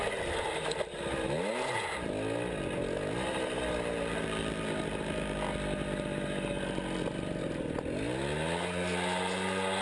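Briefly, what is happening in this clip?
Onboard sound of a 49cc Suzuki minicross mini dirt bike's small single-cylinder engine being ridden off-road, its revs rising and falling over and over as the throttle is opened and closed.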